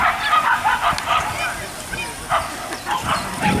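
Italian greyhounds yipping and barking excitedly: many short, high calls in quick succession, several a second.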